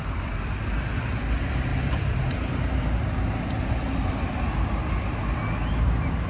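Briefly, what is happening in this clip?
Steady low rumble of distant road traffic.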